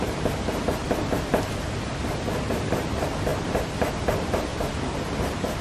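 Faber-Castell Polychromos coloured pencil scratching lightly across smooth hot-press watercolour paper in short back-and-forth strokes, several a second, laying in fur hair strokes.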